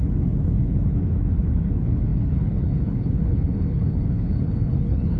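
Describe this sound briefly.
Steady airliner cabin rumble heard from a window seat over the wing during descent.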